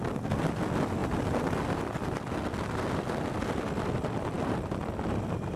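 Heavy wind noise on the microphone at road speed, over the running 883 cc V-twin of a 2013 Harley-Davidson Iron 883. The sound stays steady throughout.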